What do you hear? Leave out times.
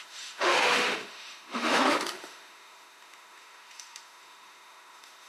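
Handheld battery milk frother whirring steadily in a glass, whisking instant coffee and whey powder together.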